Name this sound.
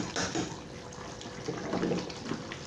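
pot and ladle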